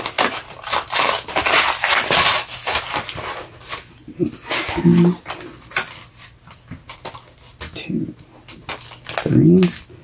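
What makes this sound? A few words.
blister packaging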